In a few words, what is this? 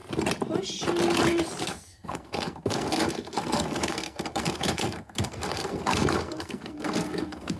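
handling noise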